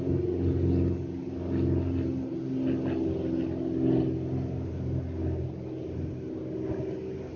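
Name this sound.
jet engine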